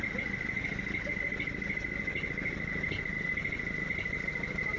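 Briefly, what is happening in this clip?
Motor vehicle engine running steadily.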